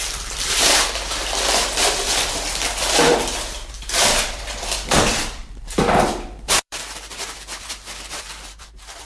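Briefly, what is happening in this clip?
A freshly baked loaf being worked out of its baking tin.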